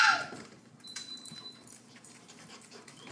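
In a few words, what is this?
dog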